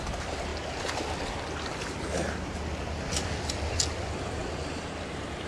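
Steady rush of flowing river water with wind rumbling on the microphone, and a few light clicks about halfway through.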